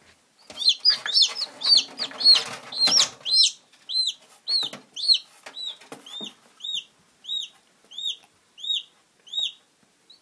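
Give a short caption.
A hatching chick peeping: short, high, arched peeps, scratchy rustling under the first few.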